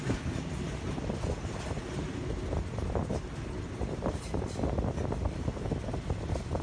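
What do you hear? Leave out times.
THN/NKF diesel railcar set running along the track, heard from an open window: a steady rumble of the train and the rushing air, with scattered clicks and knocks from the wheels on the rails.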